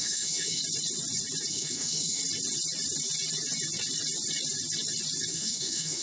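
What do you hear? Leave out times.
Chopped onion frying in hot mustard oil with cumin seeds in a wok over a high flame: a steady sizzle with fine crackles throughout.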